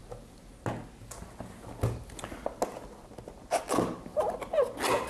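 Cardboard product box handled on a table: two light knocks as it is set down and turned over, then a spell of cardboard scraping and rustling as the box is opened, loudest about four and five seconds in.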